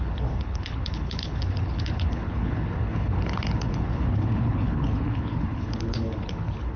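Two kittens crunching dry kibble from a metal plate: irregular crisp crunches and clicks of chewing, with one sharper click about six seconds in.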